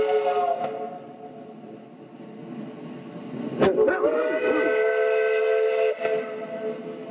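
Multi-note steam locomotive whistle sounding a chord: one blast cuts off about half a second in, and a second, longer blast begins about three and a half seconds in, rising in pitch then holding steady before fading. A single sharp crack comes just before the second blast.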